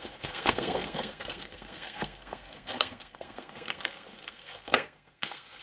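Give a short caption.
Cardboard box flaps being opened and crumpled brown kraft packing paper rustling and crinkling as hands dig into it.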